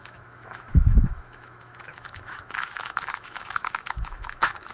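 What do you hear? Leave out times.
Foil trading-card pack torn open and its wrapper crinkled by hand, in bursts of crackling.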